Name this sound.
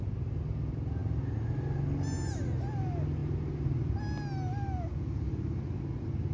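kitten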